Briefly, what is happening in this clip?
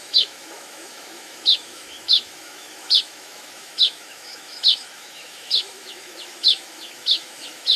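Weaver birds calling.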